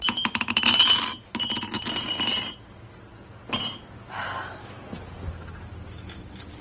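Glass bottles and glasses on a drinks cart clinking against each other as they are handled: two runs of rapid ringing clinks, then a single clink about three and a half seconds in.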